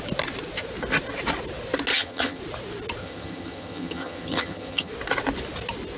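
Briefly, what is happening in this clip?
Cordless drill running in three short bursts, driving screws through a drywall ceiling patch.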